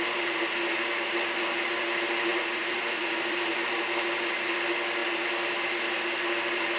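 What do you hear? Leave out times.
1949 General Electric RA-949 portable dishwasher running a cycle with its lid closed: a steady, unbroken motor hum with one strong constant tone over an even wash of noise.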